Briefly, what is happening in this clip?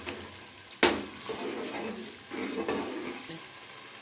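A metal spoon stirring a thick chicken curry masala that is sizzling as it fries in a metal pot. The spoon scrapes and knocks against the pot several times.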